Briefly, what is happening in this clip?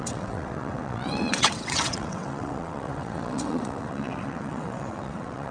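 Steady outdoor rushing noise.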